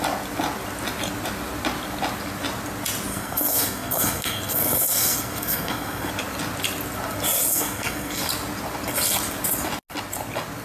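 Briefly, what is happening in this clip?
Close-up mouth sounds of someone eating spicy octopus tentacles: slurping and chewing in irregular bursts, with quieter stretches between.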